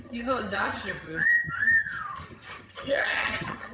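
A person's two-part wolf whistle about one and a half seconds in: a short rising note, then a second note that rises and falls away.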